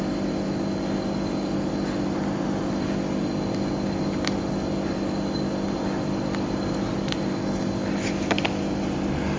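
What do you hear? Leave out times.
A steady low hum throughout, with a few faint, sharp ticks scattered through it from a fine screwdriver tip on the iPhone 8's tiny bottom pentalobe screw as it is driven in.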